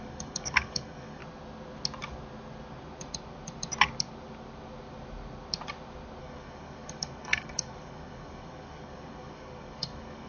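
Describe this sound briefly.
Computer keyboard keys and mouse buttons clicking irregularly while working in a 3D program, a few clicks louder than the rest, over a faint steady low hum.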